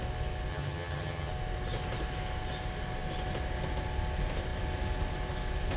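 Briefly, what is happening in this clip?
Cabin noise of a moving Isuzu minibus: steady engine and road rumble with scattered small rattles and clicks from the body.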